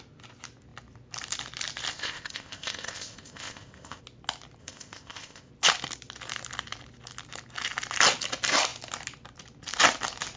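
Foil wrapper of a trading-card pack crinkling and tearing as it is opened by hand, starting about a second in, with sharp rips about six seconds in and again near the end as the cards are pulled free.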